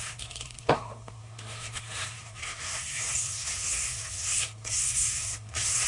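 A short hiss of WD-40 aerosol sprayed onto a cloth, a click about half a second in, then the cloth rubbing in strokes across the bandsaw's metal table.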